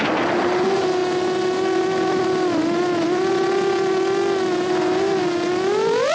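FPV quadcopter's brushless motors whining at a steady pitch, then throttled up into a sharply rising whine near the end before dropping back.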